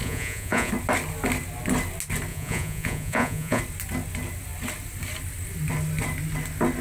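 Wooden spatula stirring and scraping peanuts, dals and cashews through hot oil in a nonstick frying pan, with irregular sharp taps and scrapes over a light, steady sizzle. This is the tempering being roasted until the cashews turn reddish.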